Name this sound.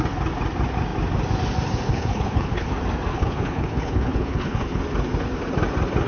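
steam engine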